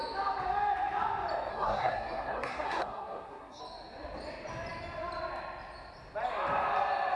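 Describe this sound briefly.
A basketball game in a large hall: a ball bouncing on the wooden court and players' feet, with players' voices calling out in short spells, all echoing.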